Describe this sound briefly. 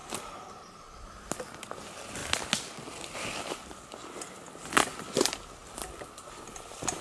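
Footsteps through forest undergrowth of sticks and pine needles: an irregular run of snaps, crackles and crunches underfoot.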